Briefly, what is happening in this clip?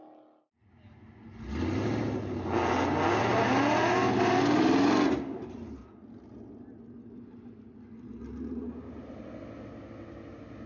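Two V8 race cars, one a Mustang GT with the 4.6-litre three-valve V8, launching at full throttle.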